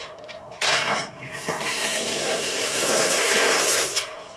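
Foam-adhesive gun hissing steadily for about two and a half seconds as it squirts expanding foam into the gap between a gas-block partition and a concrete wall. A short knock comes just under a second in.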